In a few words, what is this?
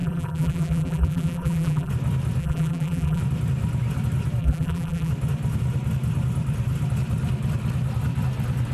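car engine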